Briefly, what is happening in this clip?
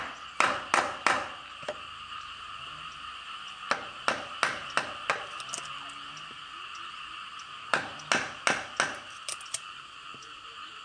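Wooden mallet striking a wood chisel, chopping a mortise into a wooden board.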